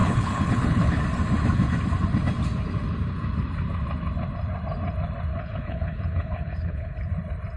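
Passenger train running away along the track, the rumble of its wheels on the rails fading steadily as it recedes.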